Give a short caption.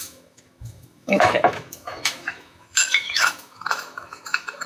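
Cut sweet potato fries clattering as they are tossed in an air fryer basket to coat them with oil and salt, in about five short bursts with pauses between.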